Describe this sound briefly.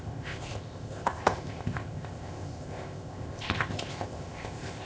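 Eating sounds: a metal spoon clicking and scraping in a plastic bowl of ice cream, with chewing, and a few short sharp clicks scattered through, over a steady low hum.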